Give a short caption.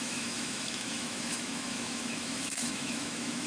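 Steady low mechanical hum with a few short, faint clicks scattered through it.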